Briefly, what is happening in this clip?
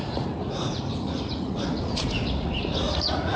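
Birds chirping.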